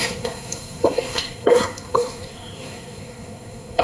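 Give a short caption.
Metal kitchen utensils clinking and knocking against a cooking pan.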